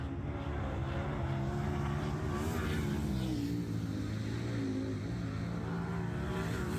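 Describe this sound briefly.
Winged sprint car's engine running laps on a dirt oval, its pitch rising and falling again and again as it speeds up and slows through the turns.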